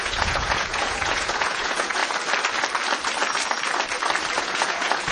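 Audience applause: many hands clapping together.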